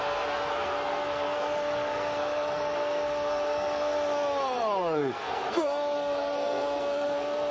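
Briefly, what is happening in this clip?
Argentine football commentator's long, drawn-out goal cry, "¡Gooool!", held as three long unbroken notes. Each note ends in a falling pitch as his breath runs out, and he takes it up again at once.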